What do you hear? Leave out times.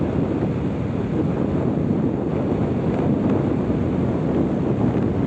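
Heavy wind buffeting the microphone of a motorcycle riding at highway speed, a steady loud rush with the bike's engine and road noise underneath.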